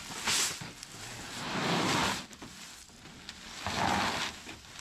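Heavy filled woven sacks dragged and slid across a pickup truck's bed, making scraping, rustling noise in three pushes, the first with a sharp knock.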